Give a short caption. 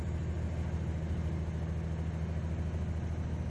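1977 Peterbilt 359's diesel engine pulling the truck along, heard from inside the cab.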